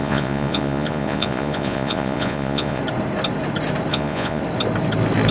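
Semi-truck cab at highway speed: steady engine drone and road noise. A light, regular ticking runs on top, about three ticks a second.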